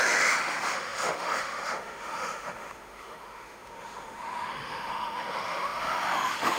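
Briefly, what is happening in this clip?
Arrma Outcast 6S RC truck's brushless electric motor whining in two spells of throttle, the pitch rising and falling, with tyres churning through sand.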